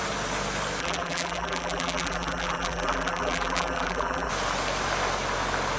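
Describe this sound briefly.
Cat CT630LS road train's diesel engine pulling away and driving by, a steady low rumble with road and tyre noise.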